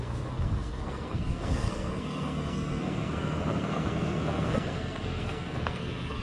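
Pickup truck towing a shed on a trailer, its engine running steadily as it pulls up toward the microphone.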